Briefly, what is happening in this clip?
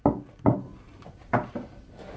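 Crockery and cutlery clinking and knocking on a kitchen table: a mug and a plate set down, with a spoon in a cereal bowl. A string of about seven sharp, irregular clinks and knocks.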